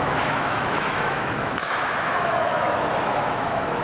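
Ice hockey arena din during play: a steady wash of noise from the rink and the stands, broken by a few sharp clicks.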